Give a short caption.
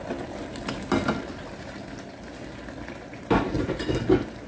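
Raw chicken pieces dropped and pressed into a stainless steel pot of wet marinade, with a slotted spoon knocking and scraping against the pot in irregular clanks.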